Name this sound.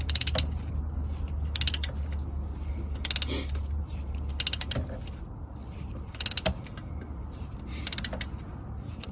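ratchet wrench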